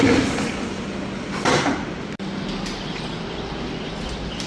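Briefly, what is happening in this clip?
Several plastic clunks and scrapes from a spin mop and its wheeled plastic bucket being handled on a wet tiled floor.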